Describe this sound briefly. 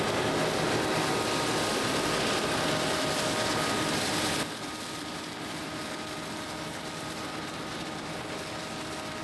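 Nexat combine harvester running in canola: a steady mechanical drone of engine, header and threshing drive, with several steady hums through it. The sound changes abruptly a few times.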